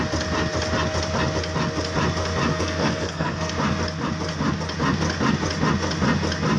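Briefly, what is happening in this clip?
Mughal Nazir 22 hp desi diesel engine running steadily at close range, a fast, even clatter of strokes over a constant hiss.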